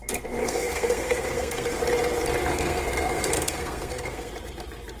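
Tilt-head electric stand mixer running, its flat beater creaming butter and sugar in a steel bowl: a steady motor whir that starts just after the beginning and dies away near the end.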